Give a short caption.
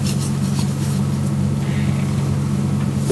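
Hands rubbing and scratching a tortoiseshell cat's fur, a soft scratchy rustle over a steady low hum.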